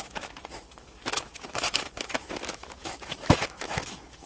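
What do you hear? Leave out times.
Blue painter's tape being pulled off the roll, torn and pressed onto styrofoam, with the foam scraping and creaking under gloved hands: an irregular run of crackles and scrapes with a few louder knocks.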